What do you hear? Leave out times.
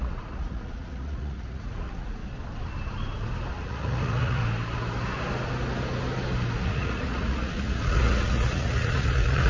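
Road traffic on a city street.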